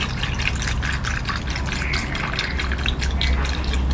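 Milk pouring from a plastic milk pouch into a bowl made of ice, splashing onto the ice balls inside it, heard as a dense patter of small drips and crackles.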